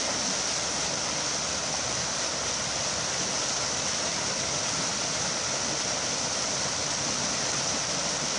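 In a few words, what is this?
floodwater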